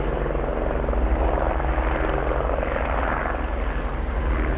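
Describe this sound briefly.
Avro Lancaster's four Rolls-Royce Merlin V12 engines droning steadily as the bomber lands, with a helicopter flying nearby.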